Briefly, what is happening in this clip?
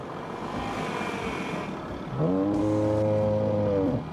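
A cow mooing.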